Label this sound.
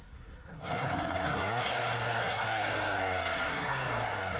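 engine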